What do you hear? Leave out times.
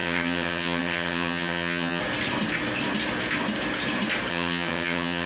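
26 hp Hussain Company stationary diesel engine ('kala engine') running steadily, with an even, rhythmic beat.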